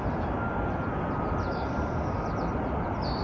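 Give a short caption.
Steady low outdoor rumble.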